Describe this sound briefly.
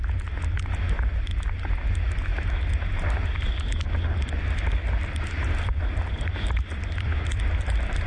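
Heavy wind buffeting on a GoPro action camera's microphone as a windsurf board planes at about 40–50 km/h, over a steady rush of water and spray under the board, with frequent small knocks.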